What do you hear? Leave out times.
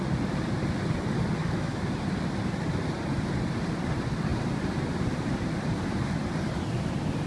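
Floodwater pouring over a river weir and churning in the white water below: a steady, unbroken rush of water.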